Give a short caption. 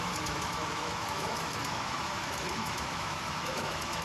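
Model freight cars rolling steadily along the track of a model railroad, a continuous rumble with light, irregular clicking of wheels over the rail joints.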